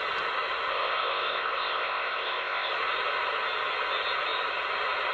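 Steady hiss of band noise from an AnyTone AT-6666 transceiver's speaker on the 10 m band, with the RF gain fully up and no station coming through.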